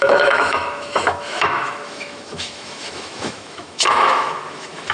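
A hardwood board is knocked and slid about on the PantoRouter's aluminium table and against its fence, giving a cluster of knocks and rubbing in the first two seconds. About four seconds in there is one sudden loud burst with a short hiss after it, as the pneumatic hold-down clamps come down on the board.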